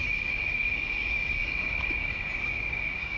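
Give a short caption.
Steady insect chorus, a continuous high-pitched drone, over a low rumble.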